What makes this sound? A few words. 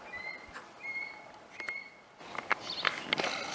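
beaver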